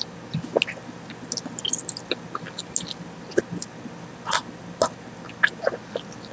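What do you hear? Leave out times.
Close-miked chewing gum: wet mouth clicks and smacks scattered throughout.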